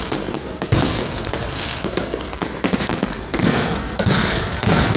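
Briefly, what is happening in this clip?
Many aerial fireworks going off at once: a dense, continuous run of bangs and crackles, with a steady high hiss throughout.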